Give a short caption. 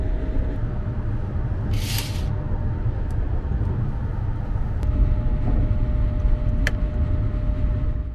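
Steady low rumble of the Sunrise Express, a 285-series electric sleeper train, running, heard inside the carriage.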